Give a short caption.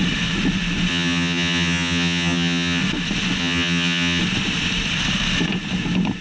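Wind rushing over a roof-mounted action camera, mixed with the steady running noise of a fire engine's diesel engine and tyres at road speed.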